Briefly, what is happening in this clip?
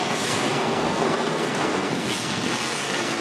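Several pit bikes racing on a dirt track, their small engines revving and buzzing together as a loud, steady racket.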